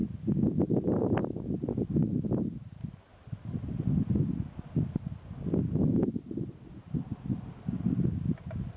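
Wind buffeting a handheld camera's microphone: irregular low rumbling gusts that come and go, with a few sharp clicks.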